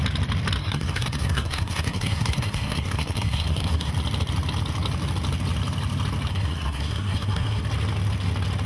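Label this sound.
race car engine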